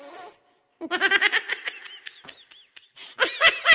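A person laughing hard in quick, repeated high-pitched ha-ha pulses. The laughter starts about a second in and is loudest near the end.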